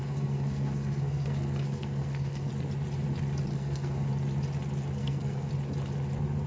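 Breaded chicken strips deep-frying in hot oil in a wok: a steady sizzle with fine crackling from the bubbling oil, over a steady low hum.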